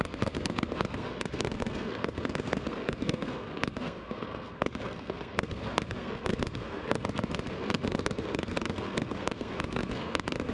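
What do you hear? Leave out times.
A fireworks display going off in a dense, continuous barrage of aerial shells, with many rapid bangs and crackling throughout.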